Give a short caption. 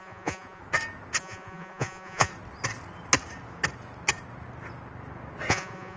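Shovel blade stabbing repeatedly into hard, dry dirt, a sharp strike with each stab.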